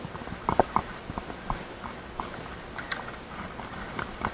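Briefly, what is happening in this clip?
Mountain bike on a rocky trail: irregular light clicks and knocks from stones and the bike's parts.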